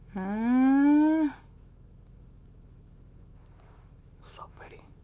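A woman's wordless voiced "mmm" about a second long, rising in pitch, made while applying lipstick. A few faint short clicks follow near the end.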